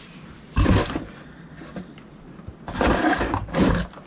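A few short rustles and knocks of parcel packaging and parts being handled, with quiet gaps between them.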